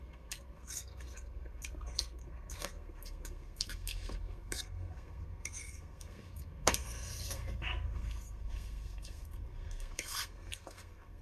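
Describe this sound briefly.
Spoons and forks clicking and scraping on plates during a meal.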